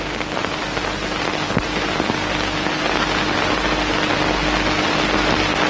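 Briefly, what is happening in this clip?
Dense crackling hiss, like old film-soundtrack noise or rain, slowly growing louder.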